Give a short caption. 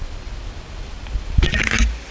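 Handling noise from a hand-held camera: scattered clicks and knocks with rustling of a riding jacket as the wearer moves about.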